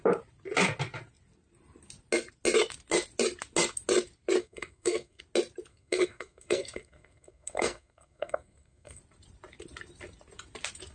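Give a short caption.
Puris frying in oil in a steel kadai over a wood fire, stirred with a metal ladle.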